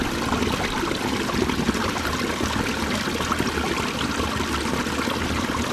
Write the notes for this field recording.
drain of a water basin, the city, the country & me: october 2, 2010